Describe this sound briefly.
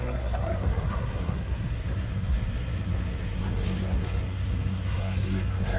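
A Jeep driving slowly over a dirt trail, heard from inside the open cab as an uneven low rumble of engine and tyres.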